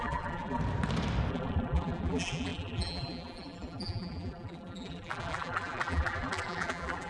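A basketball being dribbled and bounced on a hardwood court, heard as scattered sharp knocks, with short high squeaks from sneakers around the middle. The sound carries the echo of a large gym hall.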